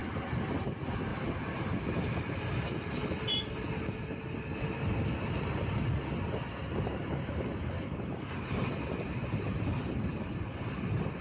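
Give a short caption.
Motorcycle riding noise: a loud, steady rumble of engine and road noise with wind buffeting the microphone.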